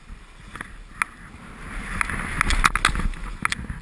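Sliding downhill through deep powder snow: a hiss of snow that swells about halfway through, with several sharp clicks and knocks close to the camera.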